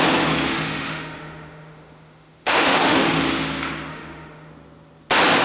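Three rifle shots from a Black Rain AR-15, fired about two and a half seconds apart. The first comes right at the start, and each shot is followed by a long echo that dies away over about two seconds.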